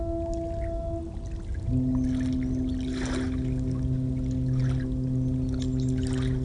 Soundscapes > Nature
Another recording from one of my favourite places; down by the shore next to Southampton water, alongside the nature reserve. This time on a foggy morning. You can hear the waves, birds on the water, distant foghorns and occasional banging and crashing from the docks. There is also a mixed set of dock related background sounds, rumbling, humming, etc. A car drove past in the middle of the recording, so I edited it out. I think it still works as a record of what I heard. Recorded on a Zoom F3 with clippy mics.